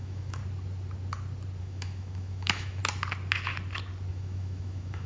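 Hard plastic clicks and clacks from spherical emoji lip balm containers being handled and one being opened: a few single clicks, then a quick cluster of louder clicks about two and a half to three and a half seconds in.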